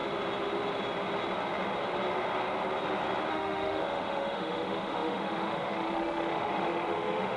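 Fairchild C-119 Flying Boxcar's twin radial piston engines and propellers running in a steady drone as the transport rolls along the runway.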